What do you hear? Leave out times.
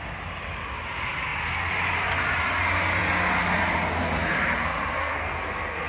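A car driving past on the street.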